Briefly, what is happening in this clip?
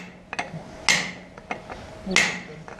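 Steel hammer blows on a cold chisel set against a tractor's front-wheel hub nut, driving the nut round to tighten it after a wheel-bearing replacement.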